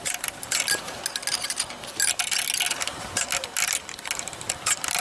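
Hand ratchet wrench clicking faintly in short, irregular runs of ticks as a bolt is turned.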